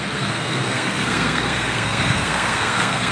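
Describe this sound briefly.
Heavy rain pouring steadily onto a waterlogged street, a constant even hiss.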